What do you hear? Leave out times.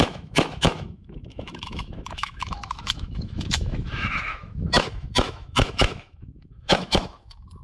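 Rapid pistol fire from a CZ Shadow 2 9mm, heard from the shooter's position: dozens of sharp shots, mostly in quick pairs and short strings with brief pauses between.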